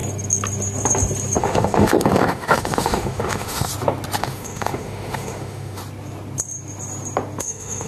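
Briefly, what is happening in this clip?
Handling noise as the camera is picked up and moved.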